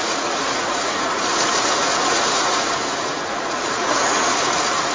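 Steady rushing noise of a coastal storm: wind-driven heavy rain and big surf breaking against rocks and a seawall.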